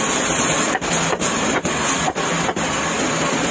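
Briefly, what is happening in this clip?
Meat being chopped with a knife.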